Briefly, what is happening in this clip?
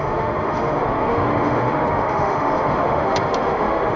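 Car travelling at highway speed, heard from inside the cabin.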